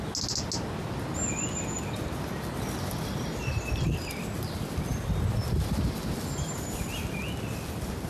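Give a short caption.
European robin giving alarm calls, warning of a predator.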